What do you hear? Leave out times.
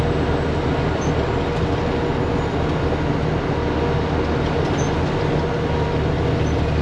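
Steady in-cab drone of a semi-style truck driving through a road tunnel: a constant low diesel engine hum under an even rush of tyre and road noise.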